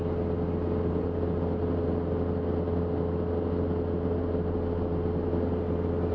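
1969 Citabria GCBC's four-cylinder Lycoming engine and propeller droning steadily in cruise flight, heard inside the cabin.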